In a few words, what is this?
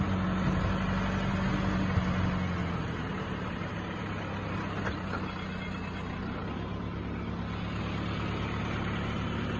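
tractor engine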